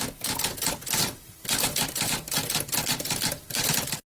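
Typewriter keys clattering in rapid keystrokes, with a short pause about one and a half seconds in; the typing cuts off abruptly about four seconds in, leaving silence.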